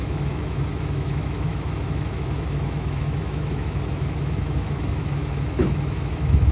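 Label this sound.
truck engine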